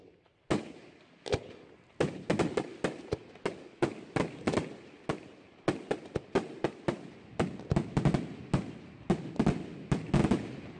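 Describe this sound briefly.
Aerial firework shells bursting: after a moment of quiet, a few single sharp bangs.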